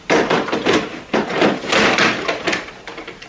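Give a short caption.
Plastic pouches of dishwasher tablets being handled, with the packaging crinkling and rustling in irregular bursts and a few sharp knocks as a pouch is set down on the worktop.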